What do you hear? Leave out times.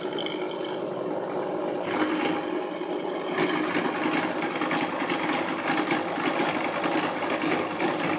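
Drill press running a 5/8-inch end mill that side-cuts plastic cutting-board material, a continuous rattling chatter of the cutter biting the plastic.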